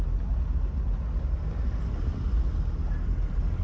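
Tata 407 light truck driving on the highway, heard from inside the cab: a steady low engine and road rumble.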